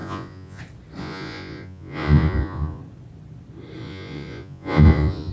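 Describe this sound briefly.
A man breathing heavily.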